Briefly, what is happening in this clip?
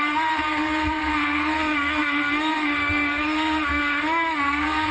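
Nitro glow engine of a radio-controlled model boat running at speed, heard from on board. One steady engine tone whose pitch wavers up and down throughout.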